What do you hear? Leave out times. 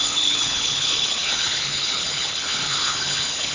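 Handheld electric angle grinder with a cutting disc running continuously as it cuts along a flat white board: a steady high-pitched motor whine over the grinding noise of the disc in the material.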